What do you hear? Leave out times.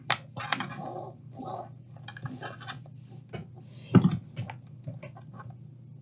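Thin hookup wires being handled and twisted together on a wooden tabletop: irregular rustling, scratching and small clicks.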